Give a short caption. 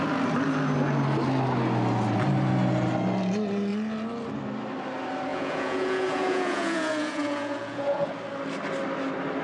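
GT3 race cars passing one after another, among them a Lamborghini Huracán GT3 and an Audi R8 LMS. Their engine notes rise and fall in pitch over and over, with several long falling sweeps.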